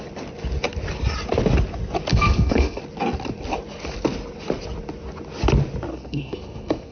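Rustling of paper packaging and shredded filler as cardboard candle boxes are handled, with several sharp knocks, the loudest about three-quarters of the way through.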